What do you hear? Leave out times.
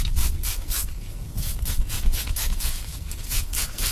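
Squeeze bottle of all-purpose cleaner squirting in a string of short spurts onto the golf cart's plastic battery tray. Uneven wind rumble on the microphone underneath.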